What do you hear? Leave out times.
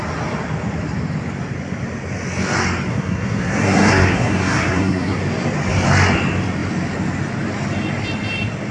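Light road traffic passing close by.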